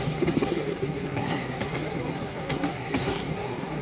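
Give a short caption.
Passenger train coaches rolling past at close range: a steady rumble of steel wheels on rail with repeated clicking as the wheels cross the rail joints.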